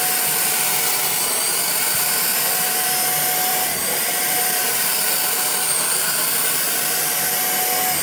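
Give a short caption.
Handheld electric paint sprayer running steadily while spraying finish onto a wood board, a high motor whine whose pitch dips slightly now and then.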